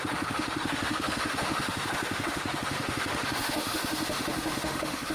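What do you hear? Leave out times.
Engine of a belt-driven circular sawmill running steadily with a fast, even pulse, while the saw blade rips mahogany boards.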